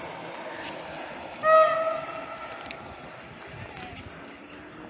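A train horn sounds one short blast, about half a second long, about two seconds in, over the steady noise of railway traffic.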